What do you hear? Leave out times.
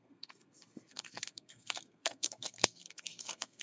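Foil wrapper of a Panini Unparalleled football card pack being torn open and crinkled by gloved hands.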